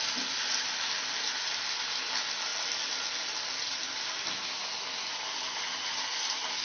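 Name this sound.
frying food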